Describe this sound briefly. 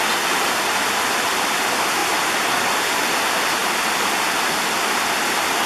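Shallow stream running steadily: an even, unbroken rush of flowing water.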